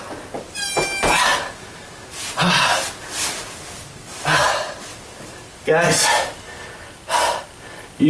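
A man breathing hard and gasping after strenuous exercise, with loud exhalations and sighs about once a second, some of them voiced.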